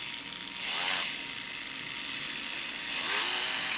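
Proxxon Micromot rotary tool spinning a yellow buffing wheel at around 7,000 to 10,000 RPM while the wheel is loaded with Zam polishing compound, making a steady high hiss.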